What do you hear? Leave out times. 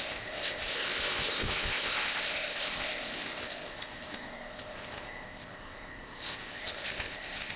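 Shark Navigator upright vacuum running with a steady motor whine while its rug tool sucks up small hard debris from a shaggy rug.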